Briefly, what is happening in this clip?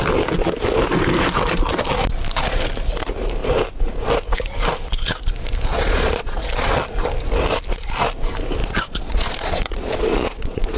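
Close-miked biting and chewing of compacted freezer frost, a dense, uneven run of crisp crunches and crackles.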